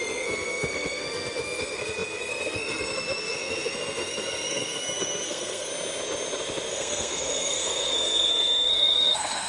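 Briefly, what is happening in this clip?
Small turbojet engine on an electric scooter spooling up: a high whine that climbs steadily in pitch over the rush of its exhaust.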